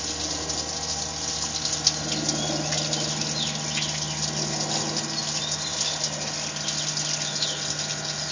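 Jaguar OEM electric water pump running steadily with a low, even hum, pumping water out through its hose as the bucket nears empty.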